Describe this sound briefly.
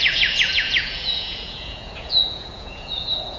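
Songbirds singing.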